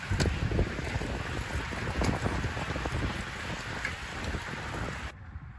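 A pack of road racing bicycles sweeping past close by: a rush of tyre hiss and air, with gusts of wind buffeting the microphone. It cuts off suddenly near the end.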